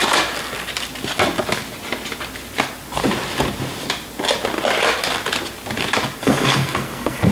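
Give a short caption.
Plastic shrink wrap crinkling and tearing as it is pulled off sealed Topps Finest trading-card boxes, with scattered sharp crackles and light knocks as the cardboard boxes are handled and stacked.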